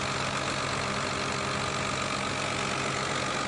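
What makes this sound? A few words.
tractor engine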